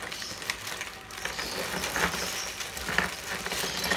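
Clear plastic packaging bag crinkling and rustling as hands open it and dig inside, with irregular small crackles.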